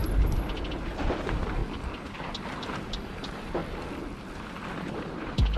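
Mountain bike riding down a dirt singletrack: a low rumble of wind on the mic and tyre noise on loose ground, with many sharp clicks and rattles from the bike over the bumps. The rumble eases in the middle and comes back strongly about five and a half seconds in.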